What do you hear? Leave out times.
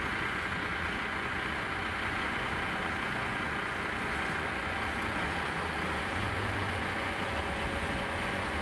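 Heavy truck diesel engine running steadily at low revs, from a DAF tractor unit moving at walking pace close by.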